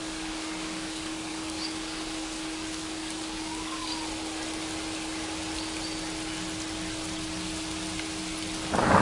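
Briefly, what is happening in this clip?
Steady rainfall.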